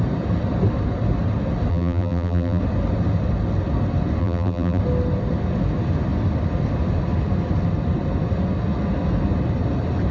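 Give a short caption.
Airbus A320-216 cabin noise over the wing during takeoff and initial climb: its CFM56-5B turbofans are running at high power, heard as a steady low rush with a faint constant whine over it.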